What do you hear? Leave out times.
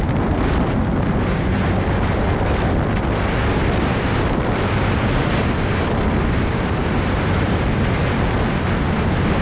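CFMOTO CForce 625 ATV's single-cylinder engine running steadily under way, heard through heavy wind buffeting on a helmet-mounted microphone.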